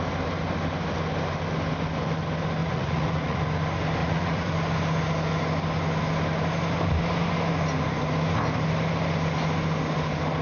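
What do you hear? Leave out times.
Heavy Caterpillar diesel engines of a 375 excavator and a 769D off-highway dump truck running steadily as the excavator loads rock.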